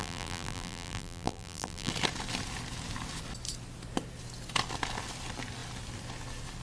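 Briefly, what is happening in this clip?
Blocks of gym chalk being crushed and crumbled between the fingers into loose powder: dense, continuous crunching and crackling made of many small crisp snaps.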